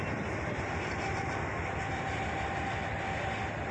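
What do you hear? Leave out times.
Wind rushing over the microphone, a steady rumbling noise, with a faint thin steady whine behind it.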